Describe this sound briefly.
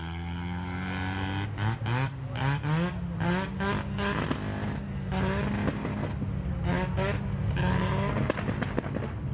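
Cars accelerating away along a road, their engines revving up in pitch through several gear changes.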